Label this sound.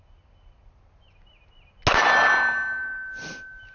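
pistol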